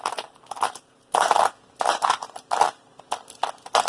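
Cyclone Boys magnetic skewb being turned by hand: short plastic clacks of its pieces turning, in quick irregular bursts about every half second.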